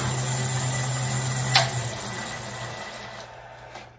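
Drill press running with a steady hum and a high whine, then a sharp click a little under two seconds in. The motor winds down and stops before the end.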